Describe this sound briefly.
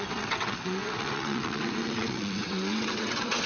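Off-road race car's engine revving hard, its pitch climbing and dropping back several times as it runs through the gears.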